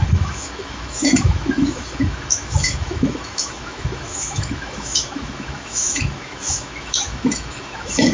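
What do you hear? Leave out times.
Close-up eating sounds: a person chewing soft rice roti dipped in wet tomato chutney, with many sharp lip smacks and mouth clicks. Fingers squish through the chutney with occasional light clinks against a steel bowl.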